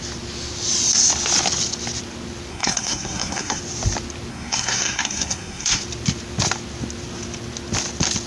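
Fabric rustling and soft scuffs as plush toys and the recording phone are moved over a bedspread, coming in several short bursts over a faint steady hum.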